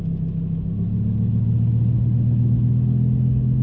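Lamborghini Huracan LP580-2's 5.2-litre V10 idling steadily. About a second in, the idle steps up and grows louder and fuller as race mode opens the exhaust valves.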